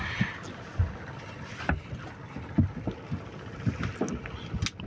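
Irregular knocks and thumps on a wooden boat deck as a freshly landed fish is handled and unhooked, over steady wind on the microphone.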